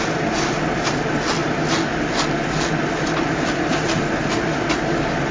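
A metal spoon digging into a bed of ground coffee in a paper drip filter: soft, gritty scraping strokes repeated a few times a second over a steady background hum.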